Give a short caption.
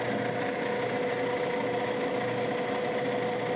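Penagos UCBE 500 coffee pulper-demucilager running steadily.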